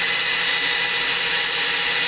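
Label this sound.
cordless drill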